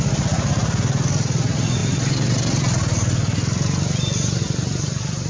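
A steady low engine rumble, as of a motor idling, with a few faint short high chirps over it.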